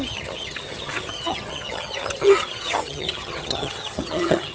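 Chickens calling: a rapid run of short, high, falling peeps, with a brief louder low sound about halfway through.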